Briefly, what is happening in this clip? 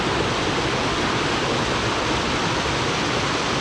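Fast-flowing rainforest stream cascading over rocks: a steady rush of water.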